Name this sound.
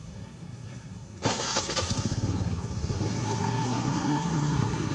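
vehicle engine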